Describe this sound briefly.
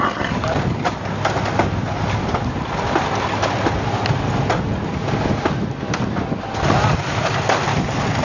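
Horse-powered inclined treadmill driving a small grain separator: a steady mechanical rumble with a low hum and a run of small knocks, with wind on the microphone and people talking.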